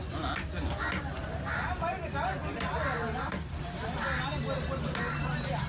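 A long knife chopping through yellowfin trevally on a wooden block: about six sharp chops at uneven intervals, with voices in the background.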